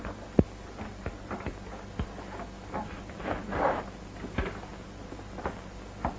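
Irregular light clicks and knocks, the sharpest just under half a second in, of hands working the handle and lock of a steel vault door, over a steady low hum.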